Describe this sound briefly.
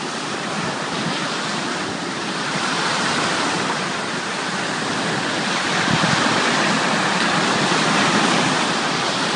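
Waves breaking on a pebble and rock beach.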